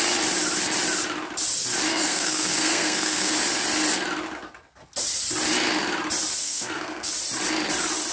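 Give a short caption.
Airless paint sprayer spraying paint in a steady hiss, cutting out briefly several times as the gun stops.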